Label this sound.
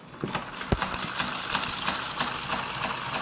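pneumatic engine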